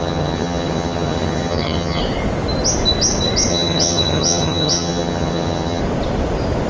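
A bird calling faintly over steady low background noise: two falling notes, then a run of six quick falling notes at about three a second, with a few fainter calls later.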